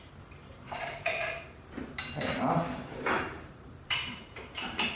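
A hand wrench clinking and scraping against bolts and metal brackets in an engine bay as engine-mount bolts are tightened: a string of short, irregular metallic clinks.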